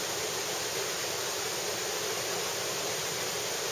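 Steady rushing of a large river waterfall, about 13 m high, in flood: a broad wall of white water pouring over its lip at high water.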